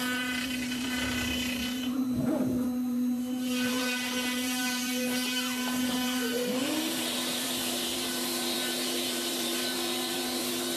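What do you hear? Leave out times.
CNC router spindle running at a steady high whine while its 1/4-inch end mill cuts wood, the pitch holding constant under load.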